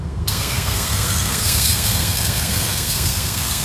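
An aerosol spray can hissing in one long continuous spray onto a greasy differential casing, starting about half a second in.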